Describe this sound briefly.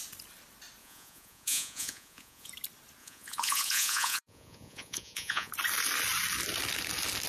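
Hands squeezing and kneading slime.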